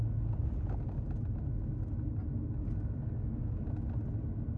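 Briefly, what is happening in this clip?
Airbus A330-200 takeoff roll heard from inside the cabin over the wing: a loud, steady low rumble of the jet engines at takeoff thrust with tyre rumble, and a few sharp knocks and rattles from the runway.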